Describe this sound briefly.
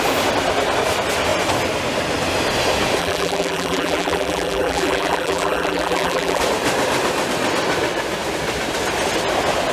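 Autorack freight cars rolling past at close range: a steady rumble of steel wheels on the rails.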